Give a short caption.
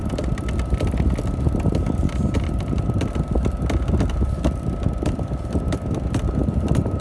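Wind buffeting the microphone aboard a sailing yacht under way: a steady low rumble with crackle, over a constant high hum.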